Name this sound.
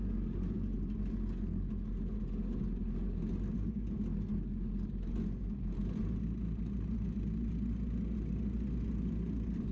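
go-kart engine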